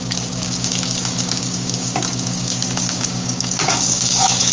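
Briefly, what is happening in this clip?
Eggs frying in hot bacon grease in a pan.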